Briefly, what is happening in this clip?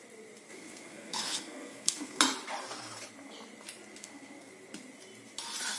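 Steel spoon scraping and clinking against a bowl while mixing cooked rice.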